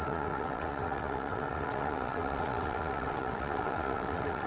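Steady, even background rumble with no distinct events.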